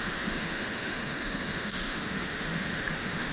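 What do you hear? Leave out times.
Swamp ambience.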